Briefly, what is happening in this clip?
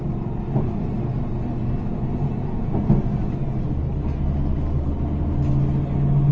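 Higer KLQ6129GQ2 city bus's diesel engine and Voith automatic transmission running under way, heard from inside the cabin, the low engine note shifting with load.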